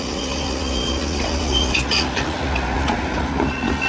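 Hi-rail truck running along the rails with a low, steady rumble, with a short cluster of sharp metallic clicks about two seconds in. Steady ringing tones, like a crossing bell, start near the end.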